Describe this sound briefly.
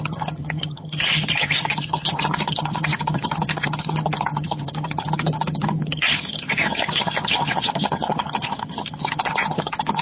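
Close-miked crunching and chewing of a Korean corn dog with a sugar-dusted breadcrumb crust: repeated crisp bites and chewing.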